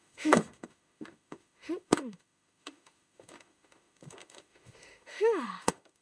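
A child's short wordless vocal noises, each falling in pitch, mixed with scattered knocks and taps from toys and the phone being handled, the sharpest tap about five and a half seconds in.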